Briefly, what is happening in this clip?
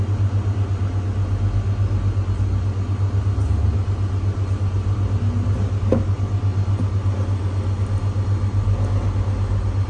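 Steady low machine hum, with a few sharp clinks.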